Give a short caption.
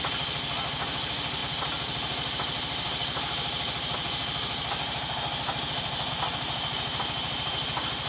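Band sawmill running steadily: the machine's drive drones evenly under a constant high whine.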